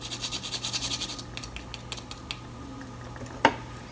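Whole nutmeg scraped on a small hand grater in quick, even strokes, several a second, stopping about one and a half seconds in. A few faint ticks follow, and a light clack sounds near the end.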